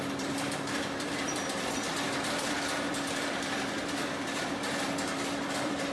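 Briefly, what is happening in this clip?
Dry areca nut dehusking machine running, with a dense, rapid clatter of nuts being knocked and husked inside over a steady motor hum.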